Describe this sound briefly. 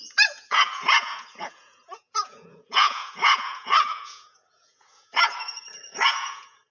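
A black-and-white dog barking repeatedly at close range, in runs of several quick barks broken by short pauses.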